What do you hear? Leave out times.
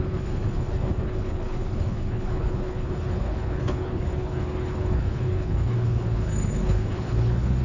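A car driving, with steady engine and road noise and a constant hum.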